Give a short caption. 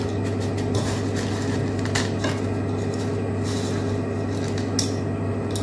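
Soft rustling and a few light clicks of crushed almonds shifting against a ceramic bowl as a wet, egg-white-coated dough ball is pressed and rolled in them by hand, over a steady low hum.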